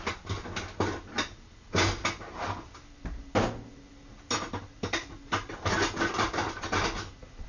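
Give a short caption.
Dishes being done.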